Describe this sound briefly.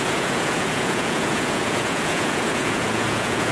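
Torrential cloudburst rain pouring down in a steady, dense hiss.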